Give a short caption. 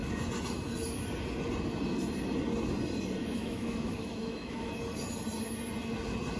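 Union Pacific double-stack intermodal container cars rolling past at speed: a continuous rumble and clatter of steel wheels on the rails, with thin steady tones riding over it.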